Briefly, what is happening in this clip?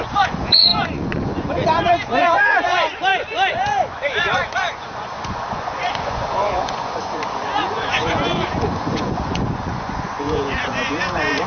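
Players shouting short calls to one another across a soccer field during play, several voices overlapping throughout.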